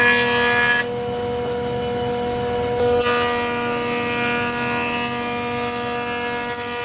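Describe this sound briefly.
Woodworking machinery running.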